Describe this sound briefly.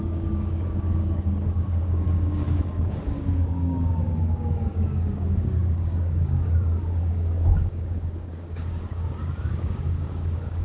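BYD K9 battery-electric bus's traction motor whining, with several pitched tones. The whine rises slowly as the bus accelerates.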